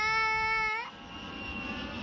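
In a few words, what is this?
crying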